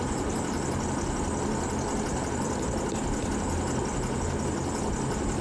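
Steady low background hum with a few faint clicks about three seconds in.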